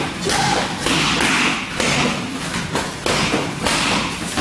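Roundhouse kicks landing on a freestanding BOB (Body Opponent Bag) training dummy: a quick string of sharp slapping thuds, about two a second, with a short pause near the middle.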